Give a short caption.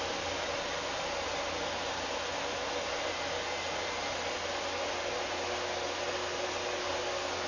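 Craftsman table saw running and cutting a groove along a runner blank pushed against the fence.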